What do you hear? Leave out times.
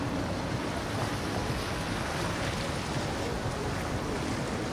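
Steady wash of water and wake with wind noise on the microphone, and boat outboard engines running faintly underneath.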